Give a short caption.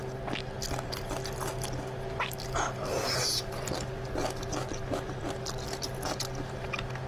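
A person eating saucy noodles up close: about eight loud wet slurps at irregular intervals, with quieter chewing and mouth sounds between them, over a steady low hum.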